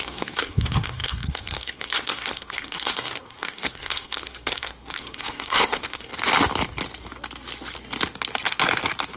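Foil Optic trading-card pack wrapper crinkling and tearing as it is ripped open by hand, a quick run of crackles with louder bursts at the start, a little past the middle and near the end.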